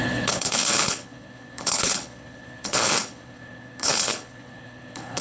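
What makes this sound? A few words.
MIG welder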